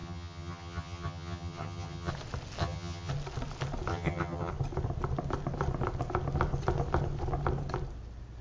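Balloon whisk with silicone-coated wires beating flour and strawberry powder into a wet yolk batter in a glass bowl: quick, rhythmic wet strokes with light clicks against the glass. It stops abruptly about a second before the end.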